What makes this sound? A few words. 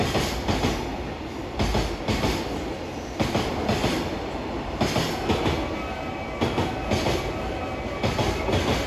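freight train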